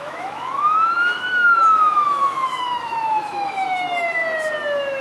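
Emergency vehicle siren sounding a single wail: it rises quickly for about a second and a half, then falls slowly and steadily.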